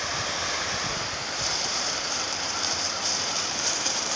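Garden hose spraying a stream of water onto grass: a steady hiss and patter that grows brighter and a little louder about one and a half seconds in.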